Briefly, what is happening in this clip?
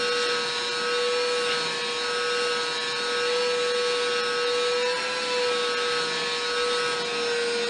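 Shop vacuum running with a steady whine, its hose sucking MDF dust and chips off a freshly CNC-cut sheet.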